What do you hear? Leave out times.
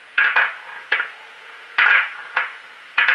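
Studs of soccer cleats clacking against a clear hard floor panel: irregular sharp clicks, several in quick doubles and triples, as the feet step and tap around the apple without crushing it yet.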